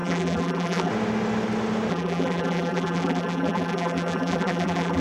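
A ship's engines running with a steady, unchanging hum under an even wash of wind and wake noise, heard from the stern deck while under way.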